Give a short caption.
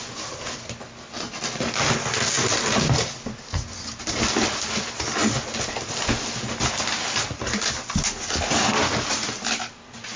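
Packing tape being ripped from a cardboard box and sliced with a knife, and the cardboard flaps being pulled open: a busy, irregular run of sharp rips, scrapes and rustles.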